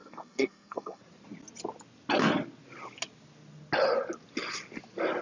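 A man coughing, clearing his throat and exhaling hard as he catches his breath after a set of kettlebell swings. There is a loud cough about two seconds in and several rougher bursts near the end, with a few small clicks near the start.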